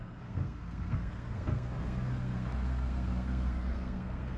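A motor vehicle's engine running close by: a steady low hum that grows somewhat louder about a second in.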